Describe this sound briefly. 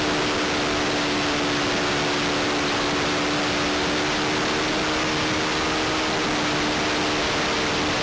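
Onboard sound of a Great Planes Little Toni model plane in flight: loud, steady wind rush over the airframe and microphone, with the steady note of its O.S. 95V model engine still running underneath, sagging slightly in pitch.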